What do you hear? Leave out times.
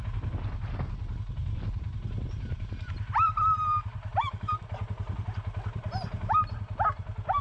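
A small engine idling steadily, with a low rumble throughout.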